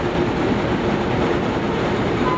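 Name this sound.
machine noise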